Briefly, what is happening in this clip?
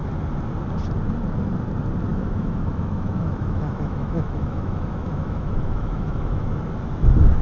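Steady road and engine rumble heard from inside a moving car's cabin, the Ford Freestyle, with a few short low thumps spread through it.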